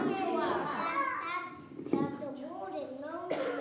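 Children's voices speaking, with a cough about two seconds in.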